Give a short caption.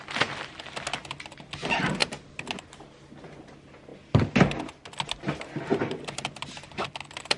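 Kitchen items being handled and set down on a stone countertop: a string of clicks and knocks.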